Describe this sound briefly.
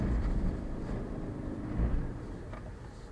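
Subaru Forester's 2.5-litre naturally aspirated flat-four engine running and tyre rumble, heard from inside the cabin as the car drives over a rough dirt track.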